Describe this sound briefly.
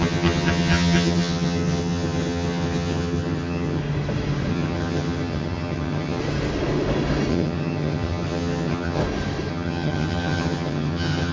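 Freight cars of a mixed train (covered hoppers and refrigerated boxcars) rolling past: a steady rumble of steel wheels on rail.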